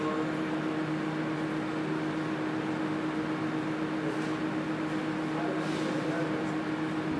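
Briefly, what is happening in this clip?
A steady low hum with a constant hiss of background noise, unchanging throughout.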